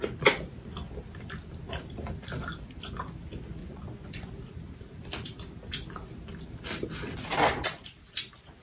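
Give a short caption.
Close-miked eating of boiled crawfish: chewing and mouth sounds with scattered small cracks and snaps as the shells are peeled by hand.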